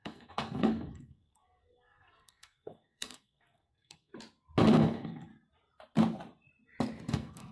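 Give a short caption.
Hand tools knocking on a wooden tabletop: a few separate thunks.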